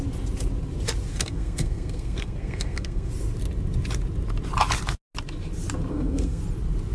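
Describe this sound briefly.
Inside a car driving slowly: a steady low engine and road rumble, with frequent small rattles and clicks like jangling keys.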